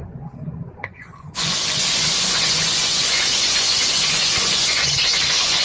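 Ginger-garlic paste dropped into hot oil with cloves and black peppercorns: after a quiet second and a half with a few small spoon clicks, a loud, steady sizzle starts suddenly and keeps going.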